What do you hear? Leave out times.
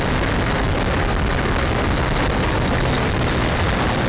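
BMW K1200R Sport's inline-four engine running at steady cruising revs while riding, heard from on the bike under loud, constant wind rush on the microphone.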